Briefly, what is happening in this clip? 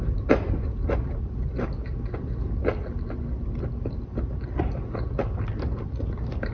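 Close-miked chewing and crunching of a crispy fried chicken and bacon sandwich: a steady run of small crackles.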